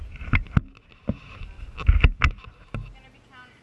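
Irregular knocks and heavy thumps close to the microphone, about eight of them, loudest in a quick cluster a little past halfway. A brief voice comes in near the end.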